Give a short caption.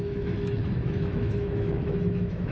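Freight train of covered hopper cars rolling past close by, a steady low rumble of wheels on rail.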